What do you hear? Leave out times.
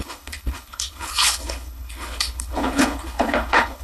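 Close-up chewing and crunching of raw vegetables and nuts, mixed with light irregular clicks of chopsticks against dishes.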